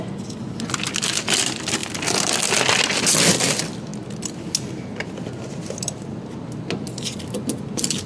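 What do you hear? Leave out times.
Window tint film being peeled off a glass board and crumpled by hand: crinkling and crackling in short bursts.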